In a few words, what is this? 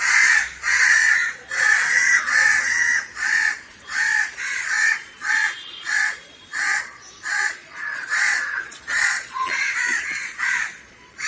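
crow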